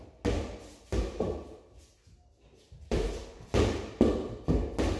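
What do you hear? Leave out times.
Red rubber ball being whacked by hand and bouncing off a concrete floor.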